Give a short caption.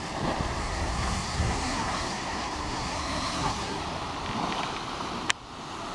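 Sea surf washing and foaming in a narrow rocky inlet, with wind rumbling on the microphone.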